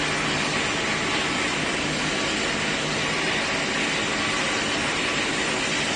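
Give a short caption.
Ship's engine running steadily as a low hum under a constant rush of wind and water noise, heard from on board a moving vessel.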